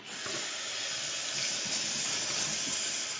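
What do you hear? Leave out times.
A kitchen knife scraping rapidly along a horse mackerel's side.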